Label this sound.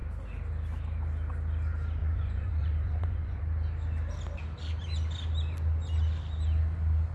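chicken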